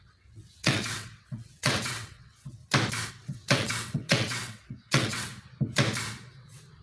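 Pneumatic nail gun firing nails into hardwood trim: about seven sharp shots over some five seconds, each with a short fading tail.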